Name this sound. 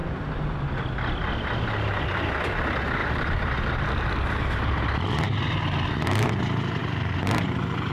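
truck engine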